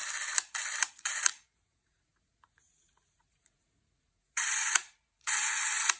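Super 8 cine camera's electric motor (Beaulieu 4008 ZM4) whirring in short runs, each switched on and off sharply: three quick runs at the start, a pause, then three more near the end.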